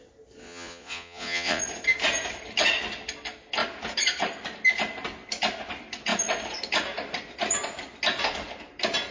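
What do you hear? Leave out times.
Metallic clicking and clanking as a hydraulic engine hoist is pumped to lift the engine out of a John Deere 317 garden tractor.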